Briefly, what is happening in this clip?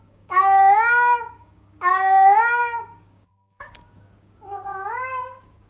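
Domestic cat meowing again and again, the attention-seeking kind.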